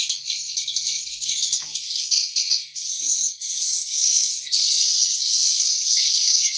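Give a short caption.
Edible-nest swiftlet calls: dense, continuous high-pitched chirping and twittering, with a rapid rising note repeating in a steady pattern.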